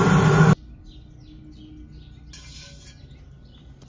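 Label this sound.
sizzling food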